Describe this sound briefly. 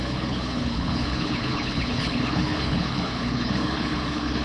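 Caterpillar 320D hydraulic excavator's six-cylinder diesel engine running steadily as the machine digs and swings, its pitch shifting slightly with the load.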